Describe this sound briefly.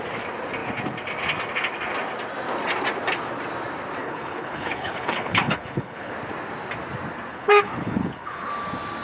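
A pickup-based snowplow truck's engine running as it creeps through a cone course.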